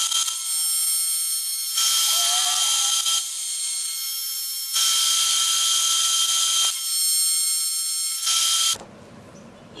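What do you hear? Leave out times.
HTP Invertig 221 AC TIG arc buzzing steadily while welding an aluminium bung onto a fitting.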